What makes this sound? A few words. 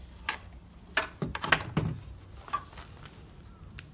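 car headlight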